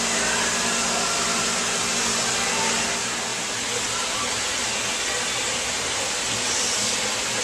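Steady rushing hum of an aquarium holding system, its pumps and circulating water running continuously, with a low even hum underneath.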